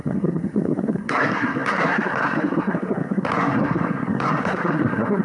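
Shotguns firing at a driven game shoot: a string of about seven shots over roughly three and a half seconds, starting about a second in, each with an echoing tail. Steady wind buffeting the microphone runs underneath.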